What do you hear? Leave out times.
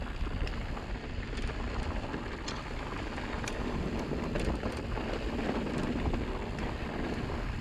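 Mountain bike rolling down dry, rocky dirt singletrack.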